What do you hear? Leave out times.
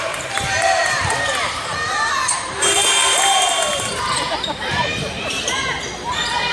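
Basketball game sound in a gymnasium: sneakers squeaking on the hardwood floor, the ball bouncing and voices in the crowd.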